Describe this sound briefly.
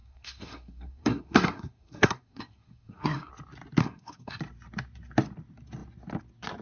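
Irregular knocks, clicks and scraping rustles of handling around a car battery in a black plastic battery box, with the phone itself being moved about.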